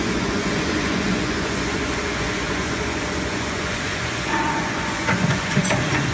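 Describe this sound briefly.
Light keel roll forming machine running, a galvanized steel profile feeding through its forming rollers with a steady mechanical hum and rumble.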